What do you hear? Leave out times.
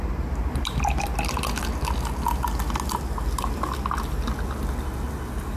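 Lemon-lime soda poured over ice into a drinking glass.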